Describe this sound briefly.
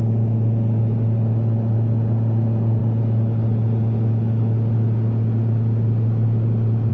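Cabin drone of a Pilatus PC-12 in flight: its single PT6A turboprop engine and propeller make a loud, steady low hum with one strong unchanging tone.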